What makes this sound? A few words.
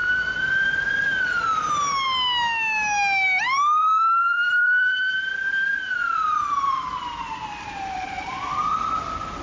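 siren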